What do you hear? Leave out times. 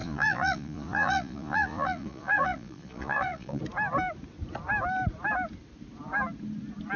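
A flock of geese honking.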